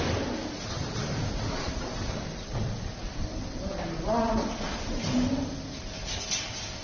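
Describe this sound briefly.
Calves mooing several times, with a few sharp knocks scattered among the calls.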